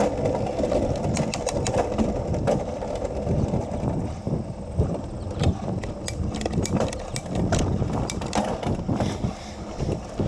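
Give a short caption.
Bicycle being ridden on a paved path: a steady low rumble of riding, with many sharp clicks and rattles from the bike scattered throughout.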